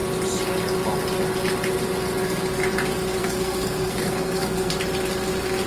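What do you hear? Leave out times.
Haas ST30 CNC lathe cutting under its Chip Blaster 3000 psi high-pressure coolant: a steady hum from the machine and coolant pump under the rush of the spraying coolant jet.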